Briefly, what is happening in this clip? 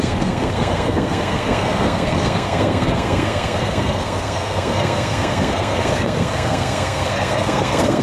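Steady running of a CP class 1960 diesel locomotive at the head of a freight train.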